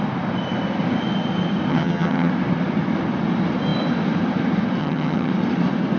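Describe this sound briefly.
Container freight train of flat wagons rolling steadily past: a continuous rumble of wheels on rail.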